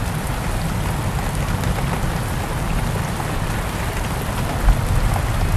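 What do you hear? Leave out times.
Steady rain falling: a dense, even hiss of rain with scattered individual drop hits.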